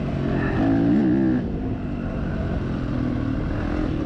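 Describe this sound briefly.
Off-road motorcycle engine running hard as it is ridden.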